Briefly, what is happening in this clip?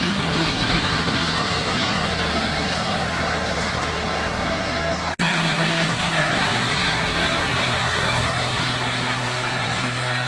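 John Deere tractor's diesel engine running steadily under load while pulling a rotary tiller through wet soil, the tiller adding a dense churning noise over the engine's low drone.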